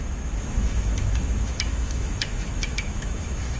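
Soldering iron tip held against the solder joint at the end of a CCFL backlight lamp, heating it to free the wire: faint, irregular small clicks and ticks over a low steady hum.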